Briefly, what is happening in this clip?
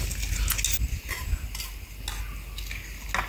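Spoons clinking and scraping against ceramic bowls as people eat: a scatter of light, sharp clicks.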